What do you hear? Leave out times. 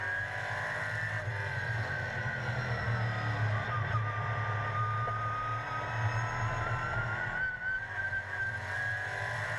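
Sportsman race car engine heard from inside the car.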